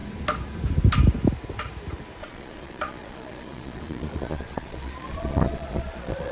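New York City subway B train moving slowly at the station: a string of sharp metallic ticks from the wheels and track, a heavy low rumble about a second in, then several rising whines near the end as the train's motors pick up.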